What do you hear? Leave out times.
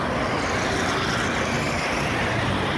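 Road traffic passing on a city avenue.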